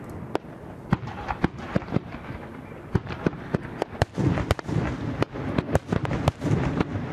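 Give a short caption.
Aerial fireworks display: shells going off one after another in sharp bangs over a continuous low rumble.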